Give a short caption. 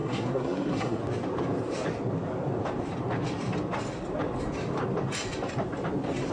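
Narrow-gauge train running on its track, with a steady rumble and irregular clicks and knocks from the wheels on the rails.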